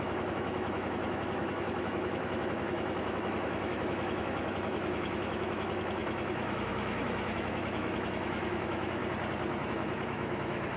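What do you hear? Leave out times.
Ursus 1201 tractor's diesel engine running steadily while pushing hay with a front push bar.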